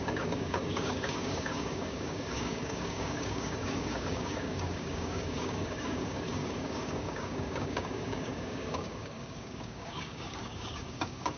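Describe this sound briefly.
Food sizzling and frying in oil in a steel wok over a gas burner, stirred with a metal ladle that clicks against the pan now and then.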